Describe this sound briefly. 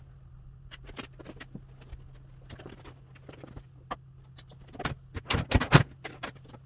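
Irregular knocks, clunks and light rattles of sheet metal and hardware as a 1948 GMC truck hood is handled and fitted single-handed.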